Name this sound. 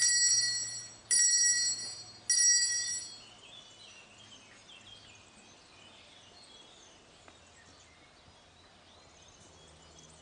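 altar bell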